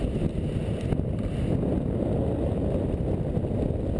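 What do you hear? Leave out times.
Airflow buffeting a camera microphone during a paraglider flight, a steady loud rumble.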